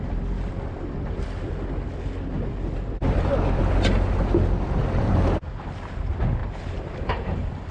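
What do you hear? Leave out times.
Outboard motor running steadily as the boat moves, with water rushing past the hull and wind gusting on the microphone several times.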